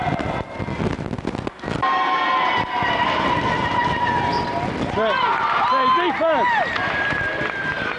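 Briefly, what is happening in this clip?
Basketball game in a gym: spectators' voices talking and calling out, over a ball bouncing on the hardwood and sneakers squeaking on the court.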